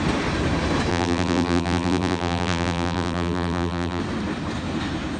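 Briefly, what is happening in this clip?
Covered hopper cars of a CSX freight grain train rolling past on the rails, with a steady rumble of wheels on track.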